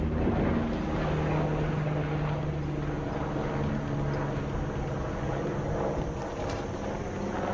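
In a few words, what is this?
engine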